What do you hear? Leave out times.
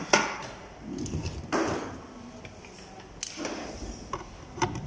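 Handheld electric screwdriver running in short bursts as it drives screws out of a projector's circuit board, among light clicks and taps of screws and plastic parts being handled.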